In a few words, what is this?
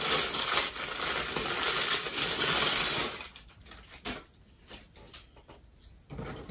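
plastic bag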